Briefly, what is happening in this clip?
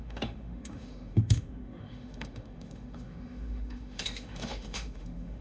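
Small clicks and taps of hands handling an opened iPhone XR: flex-cable connectors being pressed onto the board and the display being moved.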